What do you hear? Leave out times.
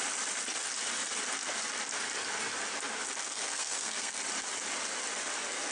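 Batter-coated cauliflower florets deep-frying in hot oil, sizzling steadily.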